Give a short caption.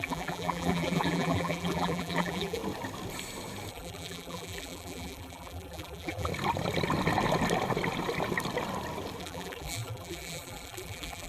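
Scuba regulator exhaust bubbles heard underwater.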